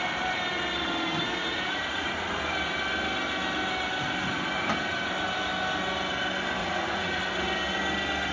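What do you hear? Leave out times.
The motor of a truck-bed motorcycle loader running with a steady whine.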